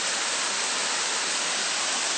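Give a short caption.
Small creek waterfall pouring over layered rock ledges.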